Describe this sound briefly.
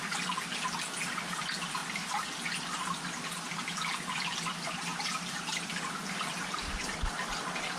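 Water dripping and trickling, many small drops pattering steadily.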